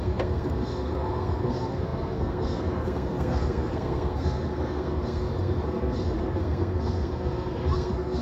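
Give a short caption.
Steady low rumble inside a car's cabin while it idles in stopped traffic, with muffled voices from outside and scattered light clicks.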